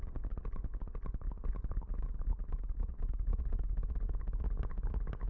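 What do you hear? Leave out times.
ASMR mouth sounds made into a cupped hand right at the microphone: a fast, dense run of wet clicks with a low rumble.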